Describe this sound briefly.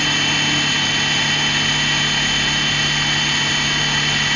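Spinner TC77-SMCY CNC lathe running a machining cycle, with its spindle turning and coolant spraying.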